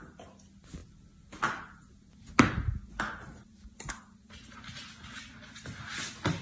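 Tennis balls bouncing off a sofa and a hard floor: a few scattered soft knocks and thumps, the loudest about two and a half seconds in.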